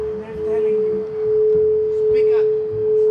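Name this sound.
singing bowl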